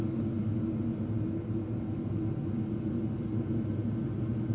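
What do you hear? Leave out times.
Airliner cabin noise from a window seat during the climb after takeoff: the jet engines and rushing air make a loud, even, low roar.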